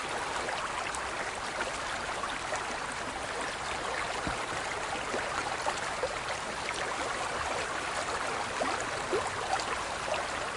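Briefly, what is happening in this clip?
A gentle stream flowing: a steady, even rush of running water.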